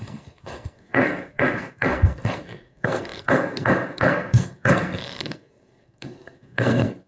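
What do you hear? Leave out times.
Chef's knife chopping hard-boiled egg white and dill on a wooden cutting board.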